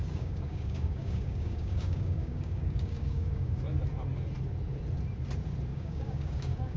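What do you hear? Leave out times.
Neoplan Tourliner coach's diesel engine running at low speed, a steady low rumble heard inside the cabin from the front seat as the coach creeps forward, with scattered short clicks and rattles.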